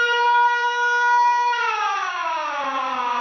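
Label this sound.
siren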